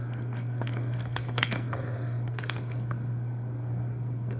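A sheet of paper being folded and creased by hand: scattered crinkles and crackles, busiest around the middle, over a steady low hum.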